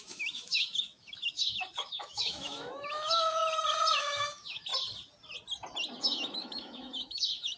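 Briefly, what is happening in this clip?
Chickens calling.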